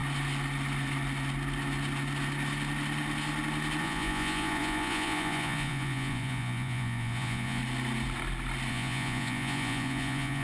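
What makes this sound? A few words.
race car engine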